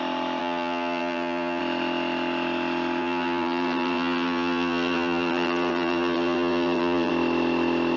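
Electric air pump running steadily, inflating the air beams of a Kampa inflatable awning: a constant motor hum that grows slightly louder toward the end.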